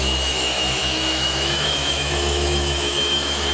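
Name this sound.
paint polisher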